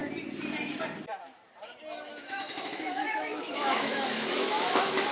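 Several people talking at once in the background, with no single clear voice; a brief drop in level about a second in, then the chatter picks up again.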